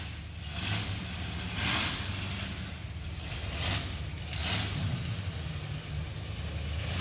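The engine of a heavily lifted squarebody Chevrolet crew-cab pickup running and revving as the truck moves off, a steady deep rumble with several short hissing bursts over it.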